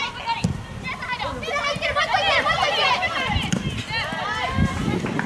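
Women soccer players shouting and calling to one another across the pitch, several high voices overlapping in short calls, with a few dull low thuds.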